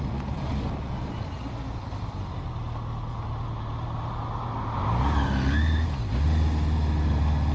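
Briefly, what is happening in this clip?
Suzuki GS650G Katana's air-cooled inline-four engine running at low road speed, its pitch rising and falling several times as the rider opens and closes the throttle.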